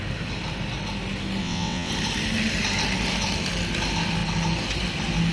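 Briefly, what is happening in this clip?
Battery-powered toy train running on plastic track: a small electric motor humming.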